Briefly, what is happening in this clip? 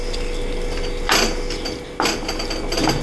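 Cookware knocking.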